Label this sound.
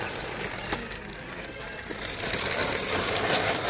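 toy car wheels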